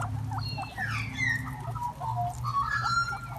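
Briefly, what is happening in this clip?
Guinea pigs chewing grass and rustling through dry leaves, making rapid crunching and clicking.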